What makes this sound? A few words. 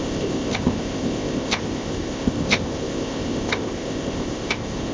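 ticking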